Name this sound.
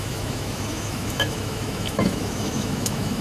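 tableware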